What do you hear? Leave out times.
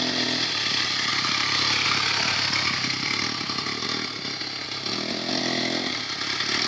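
Two-stroke chainsaw engine on a homemade moped running under way, its high, buzzing note swelling and fading as the moped rides toward and away.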